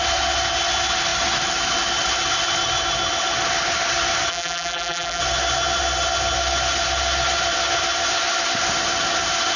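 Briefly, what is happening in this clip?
A 1500 W direct-drive brushless gearless hub motor spinning a bike's rear wheel freely at a steady speed. It gives a constant high whine over a hiss, with an uneven low rumble underneath.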